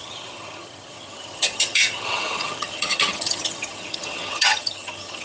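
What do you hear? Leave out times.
Metal dip basket holding a lawn mower carburetor clinking and rattling against the rim of a can of carburetor parts cleaner as it is lifted by its wire handle. A string of sharp separate clinks.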